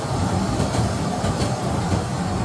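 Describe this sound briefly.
Diesel-electric locomotive hauling a ballast hopper wagon at low speed during shunting: a steady engine rumble with occasional clicks of the wheels over the rails.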